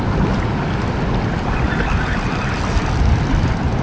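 Steady rush of flowing water close to the microphone, with wind buffeting the mic.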